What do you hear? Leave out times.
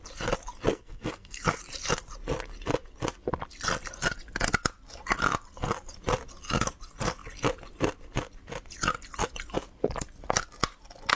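Hard ice cubes coated in matcha powder being bitten and chewed close to the microphone: a dense, continuous run of sharp cracks and crunches.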